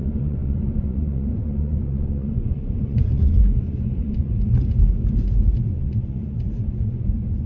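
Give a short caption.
Steady low rumble of a car's tyres and engine heard from inside the cabin while driving on a slushy, snow-covered road.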